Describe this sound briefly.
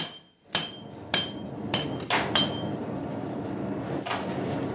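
Hand hammer striking a glowing steel block on the anvil.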